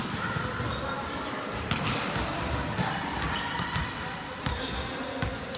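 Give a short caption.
Indoor volleyball rally on a gym court: players calling out and talking, and sharp slaps and thuds of the ball being hit and landing, repeated throughout. Short high squeaks, about four of them, likely sneakers skidding on the floor.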